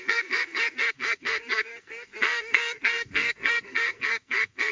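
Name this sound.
duck call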